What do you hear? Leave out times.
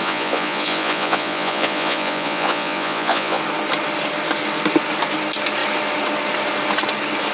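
Bedding being handled while a bed is made: soft rustling of sheets and pillows with scattered light taps and a few sharp clicks, over a faint steady hum.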